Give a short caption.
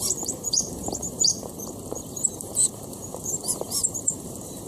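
A feeding flock of red-browed finches calling. Many short, high-pitched cheeps and thin squeaks come scattered and overlapping all through.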